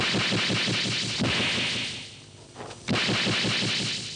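Rapid, even train of sharp hits, about ten a second, over a bright hiss, like a fast drum roll in a fight-scene soundtrack. It fades about two seconds in and starts again abruptly about three seconds in.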